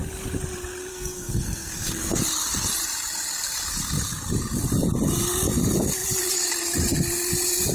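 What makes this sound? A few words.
dirt bike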